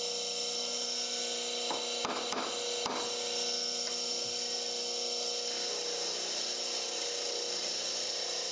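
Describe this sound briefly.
8-inch slow-speed bench grinder running steadily while the bevel of a skew chisel is ground on the wheel: a constant motor hum under an even hiss of steel being ground.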